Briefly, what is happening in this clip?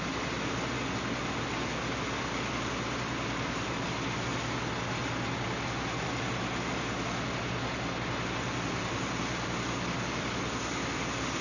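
Steady hiss and hum of steel being cut with an oxy-fuel cutting torch on an elevated rail structure, over a steady machine drone. A whine glides down in pitch, rises.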